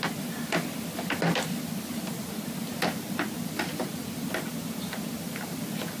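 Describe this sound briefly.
Plastic sippy cup knocking and tapping on a plastic high-chair tray as a baby tips and rolls it: irregular light taps.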